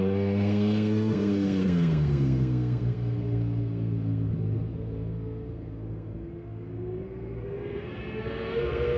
West Kingsdown, UK - World Super Bikes 2000 ... superbikes ...
World Super Bikes warm up ... Brands Hatch ... Dingle Dell ... one point stereo mic to mini-disk ...
Longfield, UK, 15 October 2000